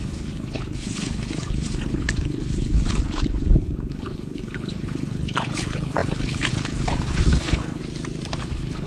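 Hands groping and splashing in shallow muddy paddy water among rice stalks: scattered small splashes and rustles, with louder splashes about three and a half and seven and a half seconds in, over a steady low rumble.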